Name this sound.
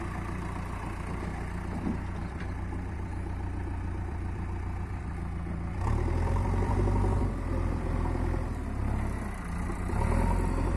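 backhoe loader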